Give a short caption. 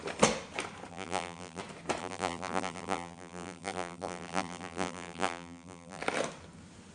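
Vintage tin toy car being slowly crushed under a combat boot's weight: its thin tin-plate body buckling with irregular clicks, pops and creaks.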